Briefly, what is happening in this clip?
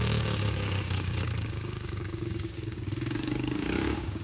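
Honda 400EX ATV's single-cylinder four-stroke engine revving hard and easing off again and again as it is ridden in wheelies.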